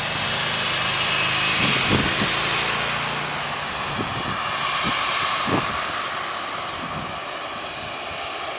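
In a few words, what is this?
jet engine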